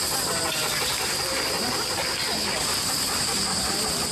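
Steady high-pitched insect chirring, with faint voices in the background.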